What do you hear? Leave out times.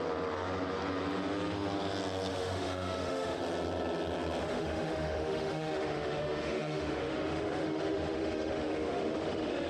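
Four speedway motorcycles racing, their 500cc single-cylinder methanol engines running loud and unbroken, the pitch rising and falling again and again as the riders open and shut the throttle between straights and turns.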